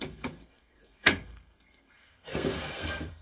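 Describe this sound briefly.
Metal parts of a restored antique kerosene stove being handled and fitted together on a wooden workbench: several separate bursts of scraping and clicking, metal against metal and against wood, with pauses between.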